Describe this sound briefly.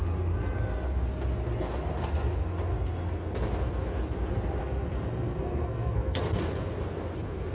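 Fireworks going off across the city: a steady rumble of many distant bursts with crackling, broken by a few sharper bangs.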